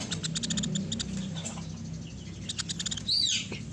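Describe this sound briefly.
Woodpecker (pelatuk beras) calling: repeated sharp, high chips and quick rattling series of ticks.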